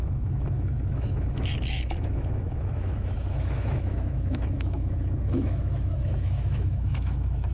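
Boat's engine running steadily under a constant low rumble, with wind buffeting the microphone. A short, sharp noise stands out about one and a half seconds in.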